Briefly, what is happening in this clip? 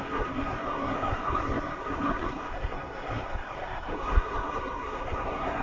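Motorcycle riding noise at highway speed: wind rushing over the bike-mounted camera's microphone, over engine and traffic noise.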